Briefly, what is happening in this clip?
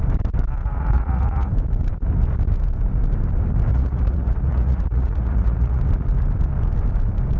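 Suzuki Raider J 115 Fi's small single-cylinder engine at full throttle on a top-speed run.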